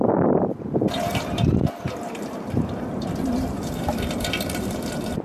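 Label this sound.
water tap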